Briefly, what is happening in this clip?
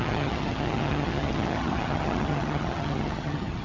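Surf washing on a beach, with wind buffeting the microphone: a steady rushing noise, heaviest in the low end.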